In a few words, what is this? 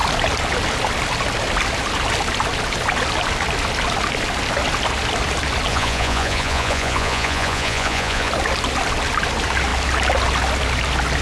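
stream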